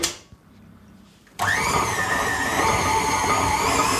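Electric stand mixer switched on about one and a half seconds in, its motor running at a steady speed with a whine as the beater creams softened butter and caster sugar.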